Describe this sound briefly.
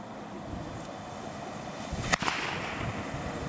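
Faulty Winda smoke device whose nozzle has failed, venting a jet of flame and sparks with a rushing hiss that grows louder.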